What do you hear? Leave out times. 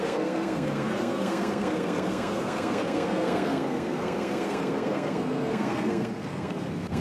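A pack of 410 sprint cars' V8 engines racing on a dirt oval, several engines overlapping, their pitch rising and falling continuously as the cars accelerate, lift and pass.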